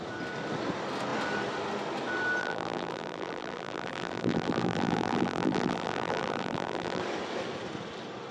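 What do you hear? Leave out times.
Toyota forklift running as it manoeuvres, its reversing alarm beeping in three spells of evenly spaced beeps.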